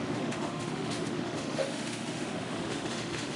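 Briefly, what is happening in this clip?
A steady mechanical hum of kitchen equipment, with intermittent clicks and clatter as a knife cuts a cheesesteak on a metal-edged prep counter and the sandwich is rolled up in deli paper and aluminium foil.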